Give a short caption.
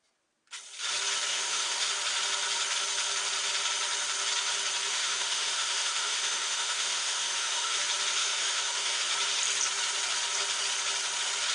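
Drill press running as a 7/8-inch Forstner bit bores into plywood.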